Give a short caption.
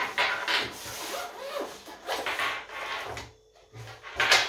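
A zip being run around a padded table-tennis bat case, a series of rasping strokes, with rubbing of the fabric and a knock on the table as the case is handled and opened.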